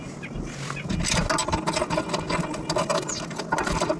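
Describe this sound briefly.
Small metal parts clicking and clinking, with a few sharper knocks, as screws and the breaker interlock's slide plate are handled and set against a steel electrical panel cover.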